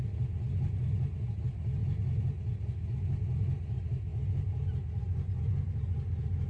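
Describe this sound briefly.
Freshly rebuilt car engine running at a steady idle on its first run after the rebuild, a loud, even, pulsing rumble.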